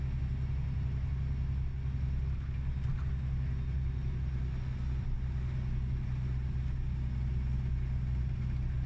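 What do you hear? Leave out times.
Scania OmniCity articulated city bus under way, its engine running with a steady low drone.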